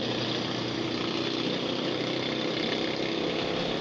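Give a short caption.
Car cabin road and engine hum.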